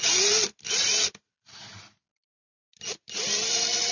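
Cordless electric drill run in several short trigger bursts that spin up and fall back, then, after a short pause, running steadily as the bit drills into a rivet in a die-cast toy car's base.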